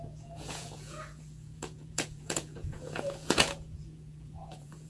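Paper and painting supplies being handled close to the microphone: short rustles and several sharp clicks and taps, most of them in the middle and near the end, over a steady low hum.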